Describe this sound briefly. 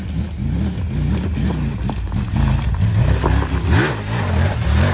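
Triumph Tiger 900's three-cylinder engine revving off-road, its note rising and falling with the throttle.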